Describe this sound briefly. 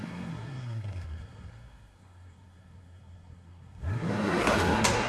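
Audi RS6's twin-turbo V8 through a valved catback exhaust with a catless downpipe, revved while parked. It idles.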